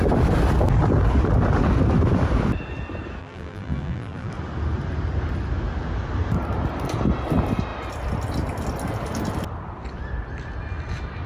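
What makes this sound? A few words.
wind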